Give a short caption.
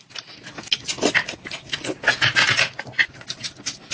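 Close, sparse eating sounds of someone chewing a dumpling: wet mouth clicks and smacks.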